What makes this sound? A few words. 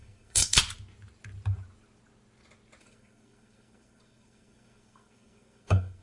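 soda can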